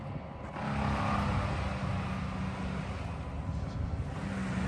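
Vehicle engine running at low speed, rolling over a gravel and asphalt-millings drive, with road noise from the surface that swells about a second in.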